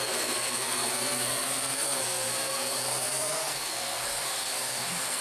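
Small four-rotor quadcopter drone hovering and flying close by: a steady electric whirring whine from its rotors, the pitch shifting slightly about three and a half seconds in as it moves.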